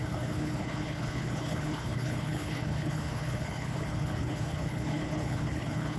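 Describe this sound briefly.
Liebherr A924C Litronic wheeled material handler's diesel engine running steadily while its hydraulics work the boom, raise the cab and slew the machine.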